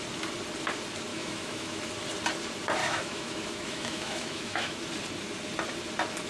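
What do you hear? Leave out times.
Ground beef and onion sizzling steadily as they brown in a nonstick frying pan. A spatula stirs and scrapes through the meat, giving short clicks against the pan at irregular moments.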